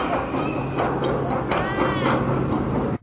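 Stroller wheels rumbling as it is pushed down a plank gangway, with a steady low hum through most of it and a child's faint voice about one and a half seconds in. The sound cuts off suddenly near the end.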